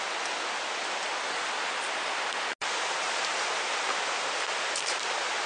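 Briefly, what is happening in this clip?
Steady rushing of a mountain stream running over rocks, an even noise with a few faint ticks.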